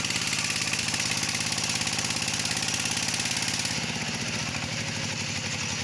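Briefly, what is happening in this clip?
Single-cylinder diesel engine of a công nông, a two-wheel tractor rigged as a farm truck, running hard with a fast, even chugging as it pulls a load of rice along a slippery muddy track.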